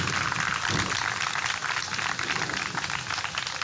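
Audience clapping, a dense crackle that slowly thins and fades toward the end.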